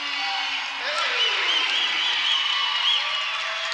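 Gym crowd cheering and shouting after a basketball steal and layup. Through the middle a referee's whistle gives one long, warbling blast, calling a foul.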